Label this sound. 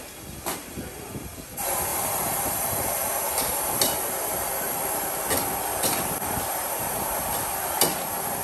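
knocking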